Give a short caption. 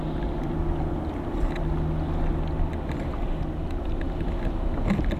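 Kayak's electric trolling motor running with a steady low hum, under wind and water noise.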